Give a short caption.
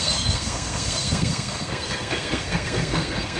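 Freight train cars rolling past, a steady low rumble with the wheels clacking over rail joints.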